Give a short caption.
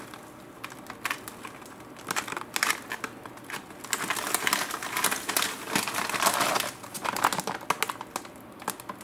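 Plastic cookie packet crinkling and crackling as it is handled and turned over in the hands, in bursts with a few quieter pauses.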